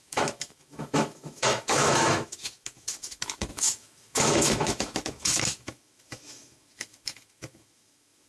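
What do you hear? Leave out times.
An Amazon parrot moving about among rubber toys on a hard tabletop.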